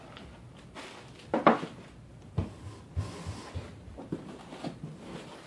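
Light handling noises from a 3D printer kit's boxes and bagged parts being moved on a table: scattered soft rustles and a few small knocks, the sharpest about one and a half seconds in.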